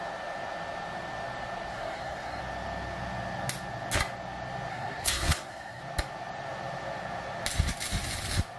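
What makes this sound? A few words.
arc welder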